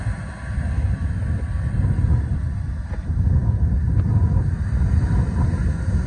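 Bombardier Global Express business jet's Rolls-Royce BR710 engines running as it turns on the runway, a loud, steady low rumble of jet noise with a faint whine above it.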